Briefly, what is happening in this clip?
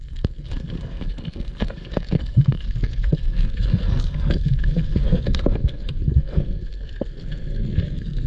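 Muffled underwater sound heard through a head-mounted GoPro on a freedive: a continuous low water rumble with many scattered short clicks.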